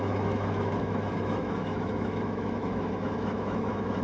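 Drill press motor running with a steady hum, its spindle turning a swaging/flaring tool that is pressed hard into a Holley 4150 carburettor body to flare over the booster fitting.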